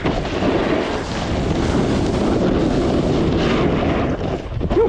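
Loud, continuous wind buffeting on the microphone of a snowboarder riding fast down a groomed piste, mixed with the hiss and scrape of the snowboard carving over the snow.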